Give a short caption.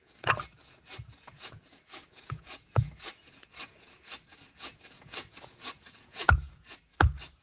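Knife batoning.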